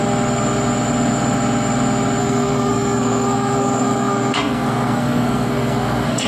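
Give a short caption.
A Kubota KX91-3 mini excavator's 28 hp Kubota diesel runs steadily while its boom, arm and bucket are worked hydraulically.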